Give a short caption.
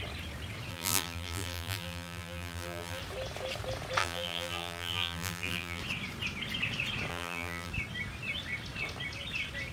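Birds chirping continuously, with runs of a quick, evenly repeated low call coming and going, and occasional sharp clicks and knocks.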